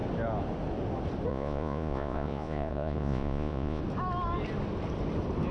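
Wind buffeting the microphone over surf breaking on a rock reef, with brief shouts of voices in between.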